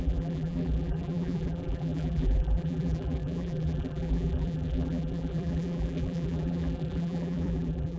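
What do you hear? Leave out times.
Cabin noise of an Embraer 190 airliner taxiing after landing.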